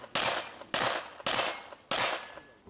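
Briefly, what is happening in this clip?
Pistol shots fired in a long string during an IPSC practical shooting stage.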